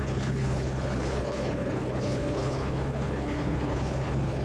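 Engine of a small construction machine running steadily close by, a constant low drone with a few faint shifting tones above it.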